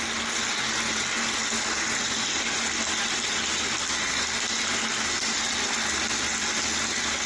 Sound effects > Objects / House appliances
WATRPlmb-Distant Bathtub Turn On, Run, Turn Off Nicholas Judy TDC
A bathtub turning on, running and turning off in distance.
turn-on, turn-off, ambience, bathtub, distance